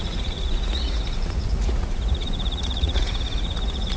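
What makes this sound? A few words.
insect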